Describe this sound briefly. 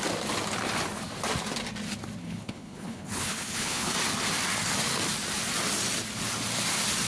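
Newspaper and bubble wrap rustling and crinkling as gloved hands pull and fold them, with a few sharp crackles.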